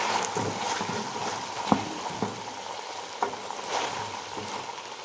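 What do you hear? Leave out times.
Beef chunks frying and sizzling in an aluminium pot as the sauce reduces, with a wooden spoon stirring them and knocking sharply against the pot now and then.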